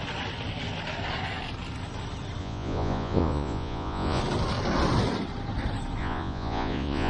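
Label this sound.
concrete pump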